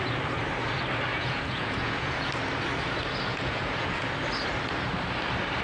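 Loaded coal wagons of a freight train rolling away: a steady rolling hiss with several sharp clicks from the wheels in the middle, and birds chirping.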